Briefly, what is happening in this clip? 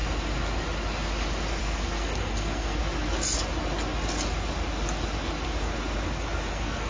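Steady low background rumble of a huge outdoor crowd standing silent.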